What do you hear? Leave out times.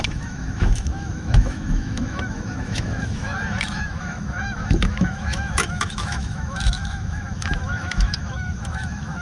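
A flock of birds honking, many overlapping calls over a faint steady high hum.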